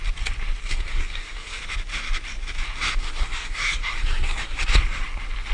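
Mountaineering boots stepping and crunching through snow about once a second, with sharp clicks and a low wind rumble on the microphone.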